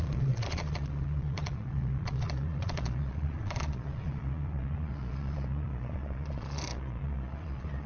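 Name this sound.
footsteps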